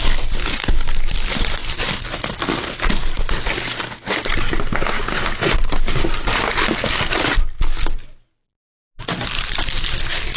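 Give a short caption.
Plastic shrink-wrap crinkling and tearing as a retail box of trading cards is ripped open, with cardboard and foil card packs rustling and clicking as they are handled.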